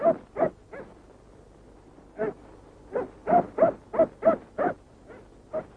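A run of about fifteen short, sharp animal calls in irregular clusters: three or four at the start, a gap of over a second, then a quicker string of them.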